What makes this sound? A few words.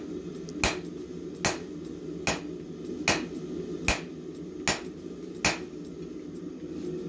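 hammer on anvil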